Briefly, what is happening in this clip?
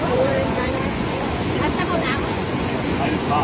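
Shallow mountain creek rushing and splashing over rocks in a steady, even rush of water. Faint voices come and go over it.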